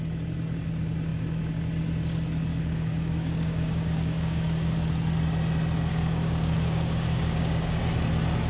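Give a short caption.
Farm tractor's diesel engine running steadily, a constant low drone, typical of a tractor pulling a rotary mower through pasture.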